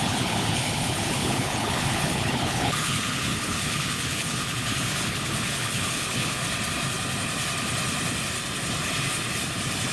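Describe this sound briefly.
Indian Air Force Mi-17 helicopter running on the ground, its twin turboshaft engines giving a steady high whine over the loud, even rotor and engine noise.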